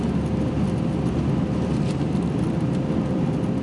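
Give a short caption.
Cabin noise of an Airbus A320-232 in the climb after takeoff: the steady roar of its IAE V2500 turbofan engines and the airflow, heard at a window seat over the wing, with a steady hum running through it.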